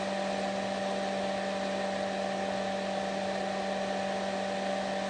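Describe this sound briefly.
Pelonis Disc Furnace electric space heater running on its lowest setting, its fan blowing air through the heating discs with a steady whir and a constant hum.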